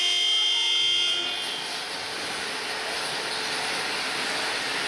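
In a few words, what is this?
arena horn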